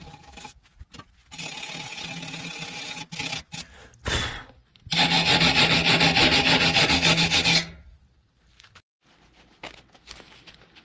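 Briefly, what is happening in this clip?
Steel wire brush scrubbing rust off the outside of a cast iron dutch oven, in quick scratchy back-and-forth strokes with a few short pauses.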